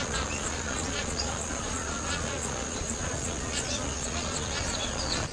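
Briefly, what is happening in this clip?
Wetland ambience: a steady high-pitched insect trill with a faint low hum under it, and scattered short bird chirps.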